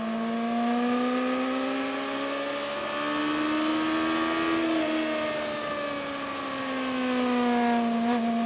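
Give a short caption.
Yamaha FZ6 Fazer S2's inline-four engine pulling hard under acceleration, heard from on board with wind rush. Its note climbs steadily.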